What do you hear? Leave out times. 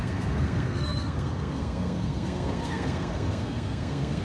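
Tomorrowland Transit Authority PeopleMover ride vehicle moving along its elevated track.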